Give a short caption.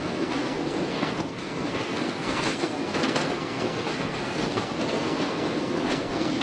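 Passenger train running at speed, heard from the open door of a coach: a steady running rumble with repeated clickety-clack of the wheels over rail joints. Part of it is heard while crossing a steel truss bridge.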